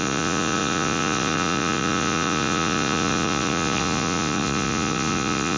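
Magister Stella Professional espresso machine's pump running steadily while an espresso shot extracts through the lever-operated E61 group head: an even, unchanging hum.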